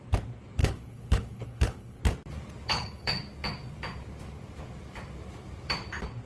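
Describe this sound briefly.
Pestle pounding dry-roasted cumin seeds in a mortar.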